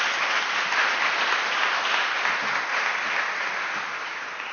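Audience applauding, the clapping fading toward the end.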